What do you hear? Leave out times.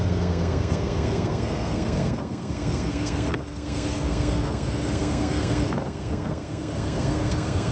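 Truck engine running hard at speed, heard from inside the cab, with a steady low drone mixed with wind and road rush.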